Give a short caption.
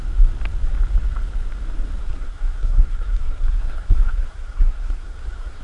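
Wind buffeting the microphone, an uneven low rumble, with a few faint clicks scattered through it.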